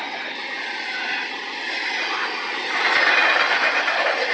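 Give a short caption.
Double-stack intermodal well cars of a freight train rolling past.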